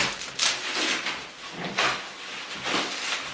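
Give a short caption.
Plastic stretch wrap being pulled off its roll and wound around a tall refrigerator: repeated crackling and rustling of the film with each pull, and a few short high squeals.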